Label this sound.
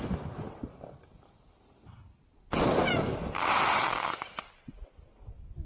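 fireworks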